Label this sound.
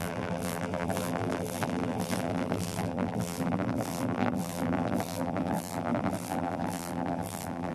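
steam locomotive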